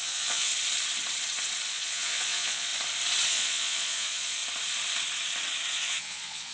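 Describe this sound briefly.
Pieces of katla fish sizzling loudly as they fry in hot mustard oil in a wok.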